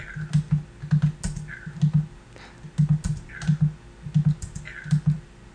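Short, clipped fragments of a recorded voice heard in an uneven string of brief blips, about two a second, as an Adobe Flash timeline with an audio layer is stepped through frame by frame. Light clicks come with the blips, and a faint steady hum lies underneath.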